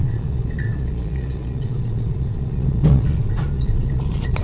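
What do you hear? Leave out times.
Homemade fruit-juice wine dripping and trickling through a paper coffee filter and funnel into a glass mason jar as it is strained off the dead yeast. A steady low hum runs underneath, with a few light clicks.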